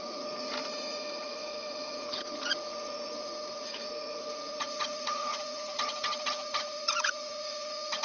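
A 5/16-24 tap cutting a thread in a metal workpiece on a lathe as the chuck is turned by hand, making short, irregular metallic squeaks and clicks, over a steady machine hum.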